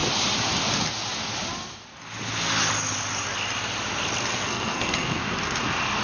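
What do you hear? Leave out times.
Boeing 777-300ER's GE90 jet engines running at taxi power: a steady rushing noise with a low hum.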